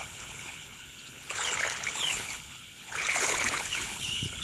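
Water sloshing and splashing as people wade through shallow floodwater pushing a hand net, in two main surges about one and a half and three seconds in. A low rumble comes up near the end.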